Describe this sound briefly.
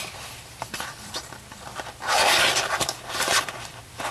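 Soft rustling and sliding of cardstock and paper as a handmade junk journal's pages are turned and a tag is slid in and out of an envelope pocket. It comes in two louder spells.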